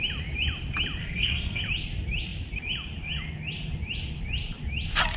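A songbird singing a long, even run of short slurred notes, about three a second, over faint outdoor background noise.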